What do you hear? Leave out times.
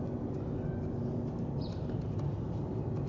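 Steady low mechanical rumble with a faint hum, like a motor or vehicle running nearby, with a few faint light clicks from the starter motor's parts being handled.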